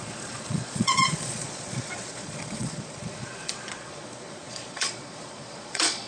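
eTour Compact folding electric bike rolling up and coming to a stop, with a brief high squeal about half a second in. Then come two sharp clicks a second apart, the second the loudest, as the bike is handled.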